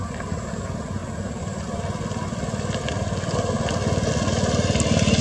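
Airbus A320 jet engines at climb power: a low rumbling roar with a rapid pulsing crackle, growing steadily louder.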